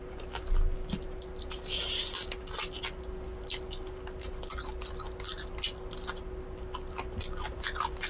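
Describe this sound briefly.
Close-miked chewing and biting of roasted bone-in chicken.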